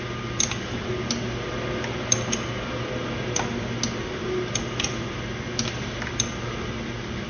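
Computer mouse clicking: about a dozen sharp single clicks at irregular intervals, some a fraction of a second apart. A faint steady low hum runs underneath.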